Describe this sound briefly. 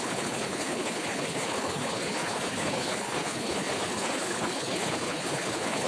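White water of a rocky river rapid rushing over boulders: a steady, unbroken rush.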